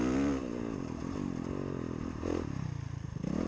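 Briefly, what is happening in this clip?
Motocross dirt bike engine heard from the rider's helmet, revving up and falling back again and again as it is ridden around a dirt track, with a few brief drops off the throttle.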